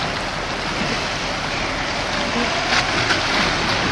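Steady, even wash of sea surf against a rocky shore.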